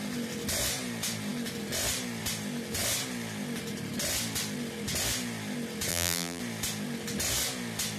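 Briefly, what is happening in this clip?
Suzuki X3 motorcycle engine running through an aftermarket chrome silencer, held steady for most of the time.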